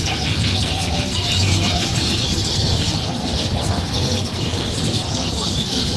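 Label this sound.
bird flock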